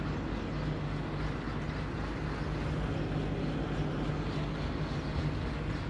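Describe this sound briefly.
A vehicle engine running steadily with a low, even hum, likely the engine of the vehicle loading the scissor lift onto the truck bed.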